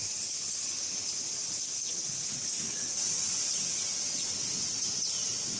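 Automatic kitchen towel paper wrapping machine running: a steady high hiss over a low rumble, with a few sharp clicks and a couple of short falling swishes.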